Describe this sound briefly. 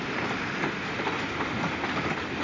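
Class 50 diesel-electric locomotive's engine running as it passes hauling a train of coaches, with the coach wheels clattering over rail joints and pointwork.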